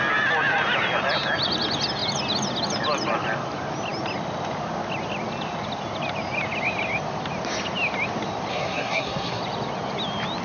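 A horse whinnies once near the start, over birdsong of short high chirps that goes on throughout. A single sharp click comes about seven and a half seconds in.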